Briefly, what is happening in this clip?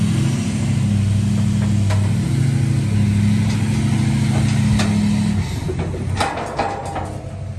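Pickup truck engine running steadily under load while a shed is dragged by chain onto a trailer.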